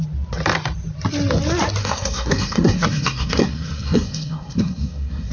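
A ball of soft eba being swirled and knocked around inside a plastic bowl to round it into shape: a string of dull knocks against the plastic with rubbing in between.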